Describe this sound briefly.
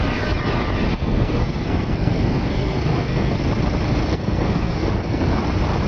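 Bajaj Avenger motorcycle riding at highway speed, heard as a loud, steady rush of wind buffeting the microphone with the engine and road noise beneath it.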